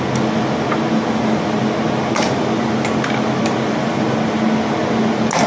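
Festo training station running: a steady conveyor-motor hum, broken by two sharp pneumatic clacks about three seconds apart and a few faint ticks between them as the actuators move the workpiece.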